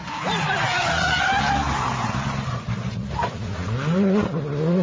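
Rally car sliding through a corner with a loud rush of skidding tyres while throwing up dust from the verge. Near the end its engine revs rise and fall several times.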